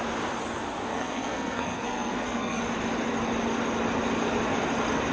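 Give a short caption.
Town-centre road traffic: motor vehicles running past, with a steady engine hum underneath, slowly growing louder.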